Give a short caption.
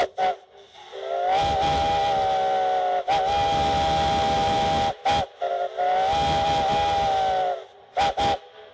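A group of three Lunkenheimer brass steam whistles blown together in a series of about six long blasts. Each blast is a chord of several tones that bends up as the valve opens and sags as it closes, with short toots between blasts and steam hissing in the pauses.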